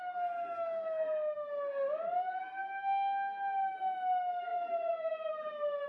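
Wailing siren, loud: its pitch sweeps quickly up and then slides slowly down, over and over about every four seconds, with a fresh rise about two seconds in and again at the end.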